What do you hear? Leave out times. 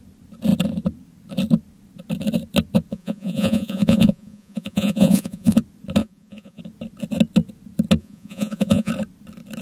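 Metal dental hook picking and scraping crushed meringue out of the grille of a Blue Yeti microphone, right on the mic: a busy, irregular run of scratches and sharp clicks.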